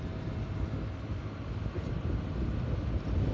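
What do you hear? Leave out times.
Wind buffeting the microphone on a moving Yamaha VOX scooter, a steady low rumble with road and engine noise underneath; the engine itself barely comes through.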